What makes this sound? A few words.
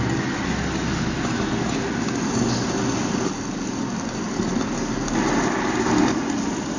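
pot and oil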